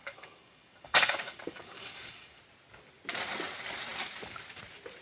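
A sharp crunching knock about a second in, then, from about three seconds in, a couple of seconds of scraping and rustling as the blade of a long harvesting pole pushes a cut oil palm fruit bunch through dry fronds and leaf litter.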